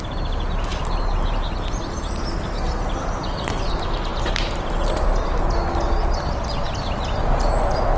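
Outdoor ambience: a steady low rumble with scattered faint high chirps, and two sharp clicks about three and a half seconds in.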